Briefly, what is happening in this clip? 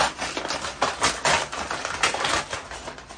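Brown kraft paper crinkling and rustling as it is unwrapped by hand from around a potted plant.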